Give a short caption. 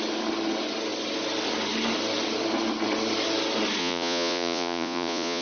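Pressure washer running steadily: its motor and pump hum under the hiss of the high-pressure jet spraying house siding.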